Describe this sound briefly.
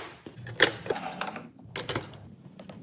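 Festool CSC SYS 50 cordless table saw ripping wooden boards in two long cuts.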